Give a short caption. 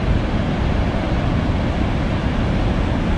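Water pouring over the Skradinski buk waterfall cascades: a steady, even rush of falling water.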